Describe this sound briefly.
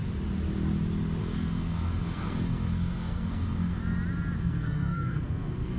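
Steady low engine drone of motor traffic running through the whole stretch.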